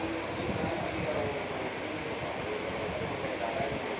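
Steady background noise with faint, indistinct voices in the distance.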